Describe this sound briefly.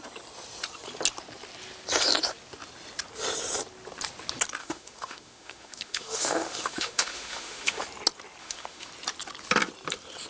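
People chewing and biting close to the microphone while eating braised beef short ribs (LA galbi-jjim) and side dishes, with crunching and many short clicks throughout.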